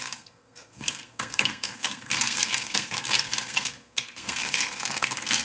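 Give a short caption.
Aluminium Nespresso coffee capsules clicking and clattering against each other as a hand rummages through a dish of them looking for one.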